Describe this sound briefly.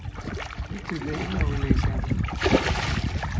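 Wind buffeting the phone's microphone, a heavy low rumble throughout, with water splashing in short hissy surges as a hooked redfish thrashes at the surface beside the boat.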